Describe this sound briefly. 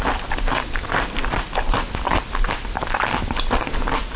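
Close-miked biting and chewing of a clear jelly packed with pomegranate seeds.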